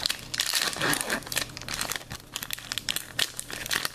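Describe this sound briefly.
Foil wrapper of a Pokémon trading card booster pack crinkling and tearing as the pack is opened, with the cards being handled.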